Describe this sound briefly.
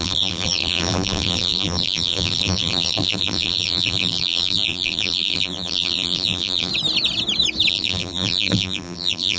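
A brood of three-week-old chicks peeping nonstop, many high, short chirps overlapping at once. Scattered sharp taps and rustling come from the chicks pecking at the feeder and scratching in the grain-husk bedding.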